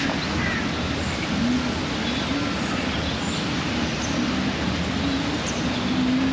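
Outdoor ambience: a steady noise like wind, a low droning hum that wavers in pitch, and a few faint bird chirps.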